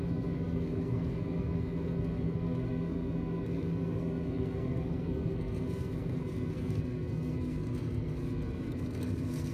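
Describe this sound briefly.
Cabin sound of a Boeing 737-800 taxiing: the steady hum and whine of its CFM56 jet engines at low taxi power.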